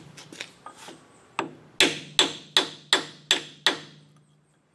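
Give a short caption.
Hammer driving a small punch against the inner race of a lathe spindle's tapered rear bearing to break the taper: sharp, ringing metal-on-metal taps in quick groups of four to seven, with short pauses between groups.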